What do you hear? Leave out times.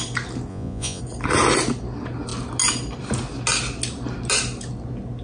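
Metal chopsticks clicking and scraping against a ceramic bowl and a stainless steel pan, many sharp clicks in quick succession.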